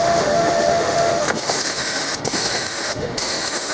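Flux-cored (dual shield) wire-feed welding arc burning at about 250 amps: a steady crackling hiss with a few short breaks in the second half.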